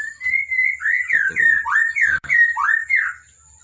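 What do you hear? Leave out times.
White-rumped shama whistling a quick string of short falling notes.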